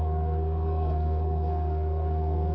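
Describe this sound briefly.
Compact loader tractor's engine running steadily at close range, with a steady whine over it while the tractor drives.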